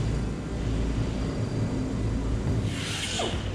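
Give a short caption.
Sheet-metal fabrication in a shop: a MIG welder tack-welding steel taillight buckets into a tail pan, and an air-powered hand tool running in short bursts.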